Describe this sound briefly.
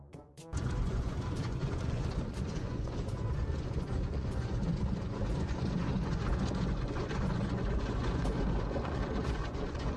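Automatic car wash heard from inside the car: water and soap spray drumming on the windshield.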